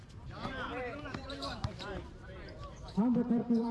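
Players shouting on an outdoor basketball court, several voices calling over one another, with a basketball bouncing on the hard court. About three seconds in, one loud voice holds a long shout.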